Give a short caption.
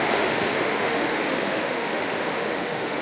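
Ocean surf washing onto a sandy beach, a steady hiss.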